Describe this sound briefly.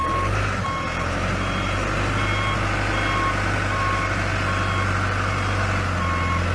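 John Deere 410J backhoe's 4.5L turbo diesel engine running.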